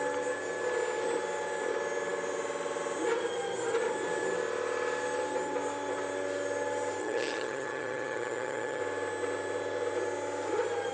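Xiaomi M365 Pro 2 electric scooter's hub motor whining steadily as the wheel spins at top speed, about 58 km/h, on the added 4S speed battery. Its pitch shifts briefly about three seconds in and again near the end.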